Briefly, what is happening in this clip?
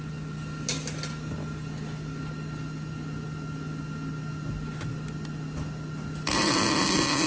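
Electric welder laying a series of short beads.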